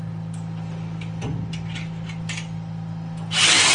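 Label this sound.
drill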